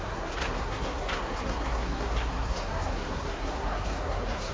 Yville-sur-Seine, France - Rainy day
In a pasture, it's raining a lot. All is wet and we are waiting in a barn.
17 September 2016